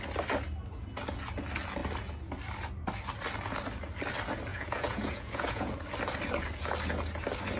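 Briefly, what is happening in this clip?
Wooden stick stirring a foamy homemade liquid-soap mixture in a plastic basin: continuous wet swishing made of many quick small strokes.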